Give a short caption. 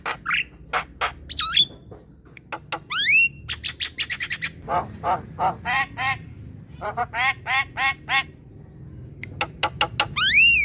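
Javan myna singing energetically.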